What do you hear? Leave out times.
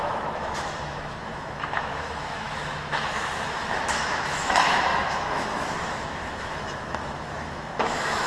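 Ice hockey play on an indoor rink: skate blades scraping and carving the ice, with a few sharp clacks of sticks and puck.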